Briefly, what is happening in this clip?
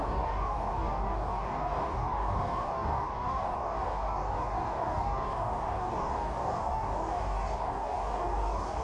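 Singapore MRT train running between stations, heard from inside the carriage: a steady rumble of wheels on rail with a constant mid-pitched drone over it.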